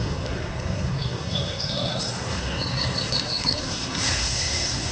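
Small birds chirping over steady outdoor background noise, one giving a quick run of about six short high notes. A single sharp click sounds about three and a half seconds in.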